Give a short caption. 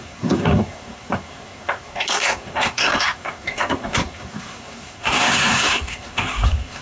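Scattered clicks and knocks of speaker wires being fitted to the terminals of a Marantz NR-1501 AV receiver.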